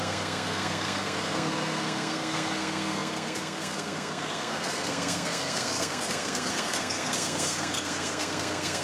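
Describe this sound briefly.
Hitachi EX455 excavator's diesel engine running under load while its Indeco hydraulic breaker hammers rock: a dense, continuous clatter over a steady engine drone.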